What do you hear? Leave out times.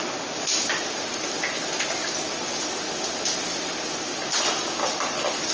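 Grated raw potato being mixed by hand with egg and liquid cream in a stainless steel bowl: soft wet squishing, with a few short sharp taps against the bowl.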